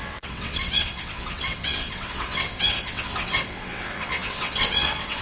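Finches making short, repeated chirping calls, several a second and overlapping.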